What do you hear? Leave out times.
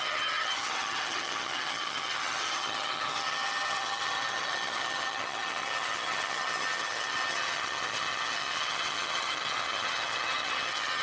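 Handheld electric heat gun blowing steadily: a fan whine over rushing air, its pitch dipping briefly now and then.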